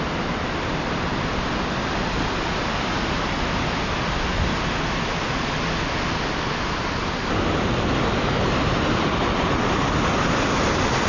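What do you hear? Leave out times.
Steady rushing of a white-water mountain river, with wind on the microphone.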